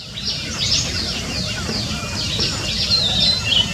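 Small birds calling in the background with many short, falling chirps, several a second, over a steady low rumble.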